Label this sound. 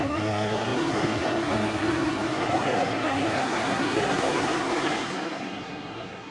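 tractor engine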